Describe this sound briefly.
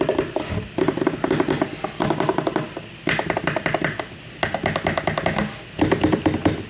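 Fast typing on an NK65 Entry Edition mechanical keyboard fitted with Aqua King linear switches in a translucent polycarbonate case: rapid key clacks in runs, with brief pauses between bursts. The stabilizers are freshly lubed with Krytox 205g0.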